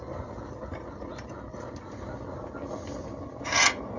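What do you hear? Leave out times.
Steady running noise of a gravity-fed pellet burner, its fan and flame.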